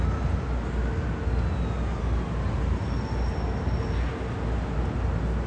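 A siren wailing faintly, its pitch sliding slowly up and down, over the steady low rumble of city traffic.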